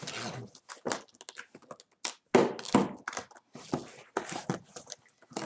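Cardboard shipping boxes being handled and moved: a series of knocks and thumps with cardboard scraping and crinkling, the two loudest thumps about two and two and a half seconds in.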